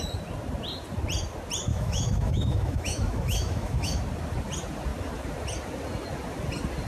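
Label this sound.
bird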